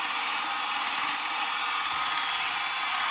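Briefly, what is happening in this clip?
Small 60 rpm geared DC motors driving the rear tracks of a Bruder 1/16 John Deere 9620RX radio-control conversion, running steadily with an even whir during a test run.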